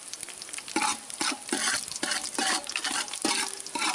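Dried red chillies and cumin seeds sizzling in hot oil in an aluminium pot. From about a second in, a metal ladle stirs them, scraping against the pot bottom in repeated strokes.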